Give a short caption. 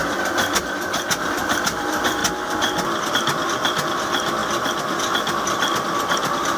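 Old stationary diesel engine with a large flywheel running steadily just after a cold start, with a rapid mechanical clatter.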